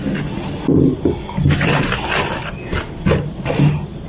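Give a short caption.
A wire whisk and utensils scraping and stirring through gram flour and wet potato batter in a plastic bowl.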